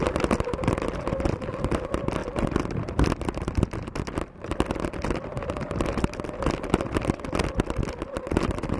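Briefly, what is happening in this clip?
Steady rumble and wind buffeting on the microphone while riding a bicycle along a rough dirt track, with many small jolts and knocks from the bumps.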